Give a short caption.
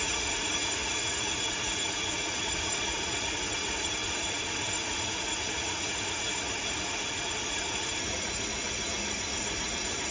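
A CNC lathe turning a large phosphor bronze bushing with a carbide insert: a steady cutting noise with high, ringing tones.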